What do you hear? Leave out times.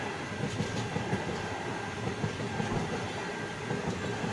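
A long passenger train rolls past close by, with a steady rumble of steel wheels on rail broken by irregular clicks over rail joints.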